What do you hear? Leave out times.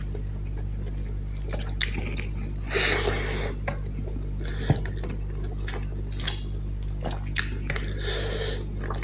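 Close-miked chewing of rice and chicken curry, with wet mouth sounds and many small clicks.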